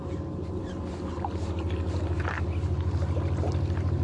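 A steady low engine hum that grows a little louder, with one short tick about two and a half seconds in.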